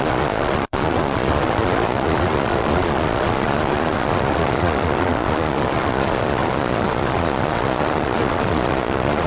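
Mountain stream rushing and splashing over boulders: a steady, even rush of white water. About half a second in, the sound cuts out for a split second and comes straight back.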